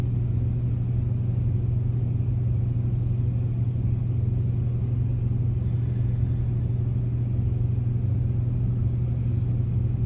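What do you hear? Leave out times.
A steady low hum that holds one pitch and never changes, with a faint even hiss above it and no other sounds.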